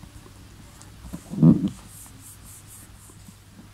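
Paper being handled on a notebook page: printed paper cutouts slid and pressed down, with soft rustles in the second half. A brief low thump about halfway through is the loudest sound.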